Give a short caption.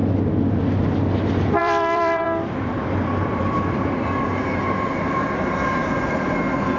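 Long string of diesel-electric locomotives rumbling past, growing louder as the lead units approach.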